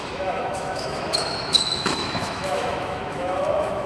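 Tennis balls being struck with rackets and bouncing on an indoor hard court: a few short sharp hits, the clearest about two seconds in, with voices in the background.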